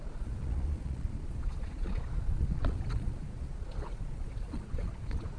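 Low, steady wind rumble on the microphone by the water's edge, with a handful of faint, sharp ticks scattered through it while a trout is played on a fly rod.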